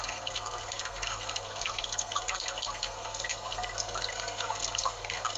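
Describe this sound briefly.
Water splashing and dripping in a shallow stone bird bath as a male Narcissus flycatcher bathes: a dense, irregular patter of small droplet ticks, fairly faint, over a low steady hum.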